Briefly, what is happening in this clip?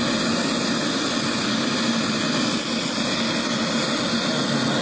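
Brazing torch burning steadily with a loud hiss while brazing a refrigerator's high-pressure refrigerant line.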